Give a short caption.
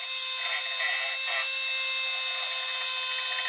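A steady high-pitched whine with many overtones.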